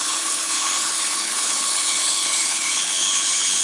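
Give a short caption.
Band saw and shop vac running, with the saw blade cutting a circle out of plywood.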